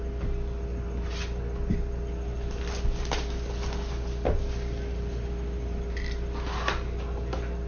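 Cardboard trading-card box being handled and its lid flap opened: a few faint scattered taps and rustles over a steady electrical hum.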